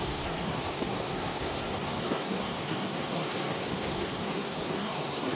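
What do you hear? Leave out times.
Steady rushing of a flowing stream.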